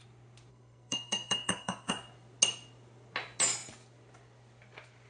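Metal measuring spoon clinking against a glass mason jar: a quick run of light clinks with a ringing note, then a couple of knocks and a short rattle as the spoon and bottle are set down.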